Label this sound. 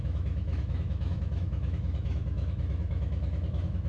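motorcycle engine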